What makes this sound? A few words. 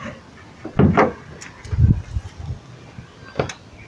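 car bonnet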